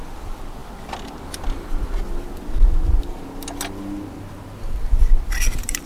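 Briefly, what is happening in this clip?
Scattered light metallic clicks and taps of old diesel pistons, rings and hand tools being handled on a bench.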